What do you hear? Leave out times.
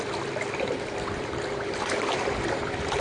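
Small river waves lapping against a rocky shore, with irregular little splashes and trickling as the water washes over the stones.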